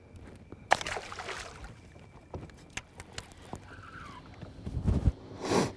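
Handling noises on a bass boat: a sudden rush of noise about a second in, a few sharp knocks, and a short whoosh near the end as a baitcasting rod is cast.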